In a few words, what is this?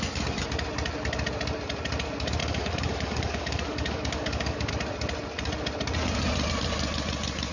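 engine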